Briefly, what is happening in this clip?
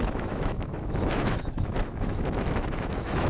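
Wind buffeting the camera's microphone: a heavy, gusting rumble that rises and falls.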